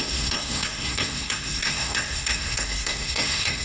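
A metal hammer tapping the rear axle of a Royal Enfield Himalayan, driving it through the swingarm and wheel hub. The blows are sharp, light and evenly spaced, about three a second.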